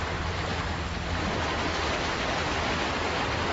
尖山村, Huxi Township - At the beach
At the beach, Sound of the waves
Zoom H2n MS +XY
Husi Township, 204縣道